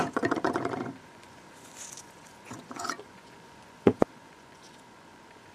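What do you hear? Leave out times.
Antique metal mortise lock parts being handled and set down on a wooden workbench: scattered sharp clicks and knocks of metal on wood.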